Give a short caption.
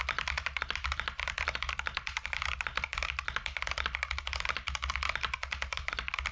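Continuous fast typing on an Akko 3068B 65% mechanical keyboard with Akko jelly switches, lubed stabilizers, a steel plate and a plastic case. The PCB has been taped on its back (tape mod) to make the typing sound deeper and less hollow. The keystrokes are a dense stream of clicks, broken by a few brief pauses.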